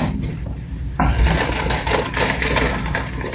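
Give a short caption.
A person quietly chewing a mouthful of burger close to the microphone.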